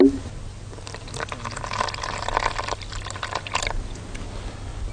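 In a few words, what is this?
pouring liquid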